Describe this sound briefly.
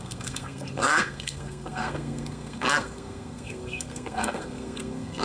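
Ducks quacking.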